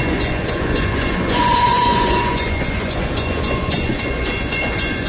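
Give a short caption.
A BNSF freight train's locomotive horn sounds three blasts, long, short and long, while hopper and tank cars roll past, their wheels clicking over the rail joints. Through it, the crossing's mechanical bell rings with steady, even strokes.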